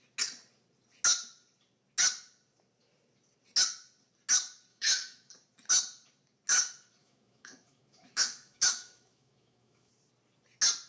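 A French bulldog puppy yapping: about a dozen short, sharp, high-pitched barks in irregular bursts, with a pause of about two seconds near the end before two more.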